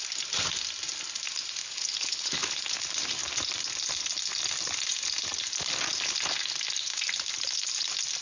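Sliced green bell pepper and onion sizzling in a hot cast-iron skillet, a steady crackling hiss with a few louder pops.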